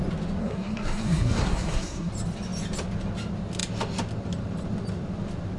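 A220 full-flight simulator's touchdown and landing roll: a steady low engine hum, a heavy thump about a second in as the wheels meet the runway, then scattered knocks and rattles as the aircraft rolls out. It is a rough, weaving landing.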